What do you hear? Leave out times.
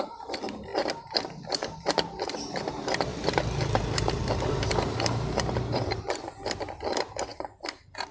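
Metal clinking and knocking as a Yamaha Mio Z crankshaft is fitted into its aluminium crankcase half.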